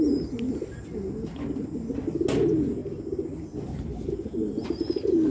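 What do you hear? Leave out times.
A flock of domestic fancy pigeons cooing, many birds at once in continuous overlapping coos, with a few sharp clicks among them.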